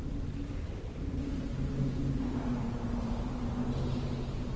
velbert neviges, mariendom. gläubigengesänge - velbert neviges, mariendom. glaeubigengesaenge
gesaenge glaeubiger in der marienkirche, mittags, frühjahr 07
project: social ambiences/ listen to the people - in & outdoor nearfield recordings